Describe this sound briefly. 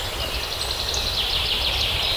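A roosting flock of birds calling all at once: a dense chorus of short, overlapping calls with a few louder ones standing out here and there.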